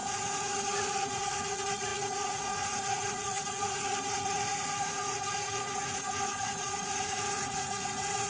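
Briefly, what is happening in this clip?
A 6090 CNC router engraving a board.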